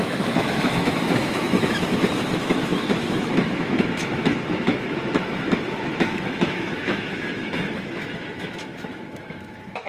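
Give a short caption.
SECR P class 0-6-0T steam tank engine working a short goods train.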